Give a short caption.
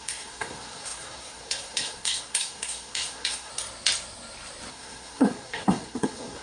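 Metal chopsticks clicking and scraping against a stainless steel bowl as noodles are tossed and mixed. A quick run of light clicks comes first.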